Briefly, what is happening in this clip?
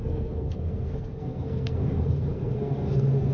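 Intercity bus heard from inside the passenger cabin.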